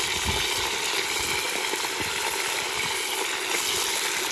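Pieces of meat frying in hot oil in a 10-litre kazan on maximum heat, a steady sizzling hiss as the meat browns at the start of the plov.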